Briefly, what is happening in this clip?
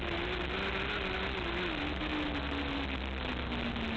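Wingless 600 micro sprint car's 600cc motorcycle engine at racing speed on a dirt oval, heard on board.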